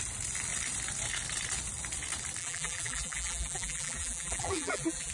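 Garden hose spraying a steady jet of water that splashes onto stone flagstones and against a bloodhound puppy biting at the stream.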